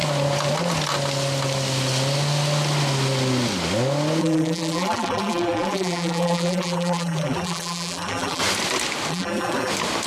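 Outboard motor driving the water jet of an inflatable PVC jet boat under way through rapids. The revs rise and fall as it manoeuvres, dropping sharply about four seconds in and wavering again later, with a few sharp ticks over the water noise.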